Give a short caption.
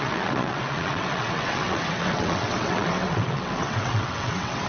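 Wood crusher running as it shreds wooden pallets, with chips pouring off its discharge conveyor: a steady, loud mechanical rushing noise with no distinct strokes.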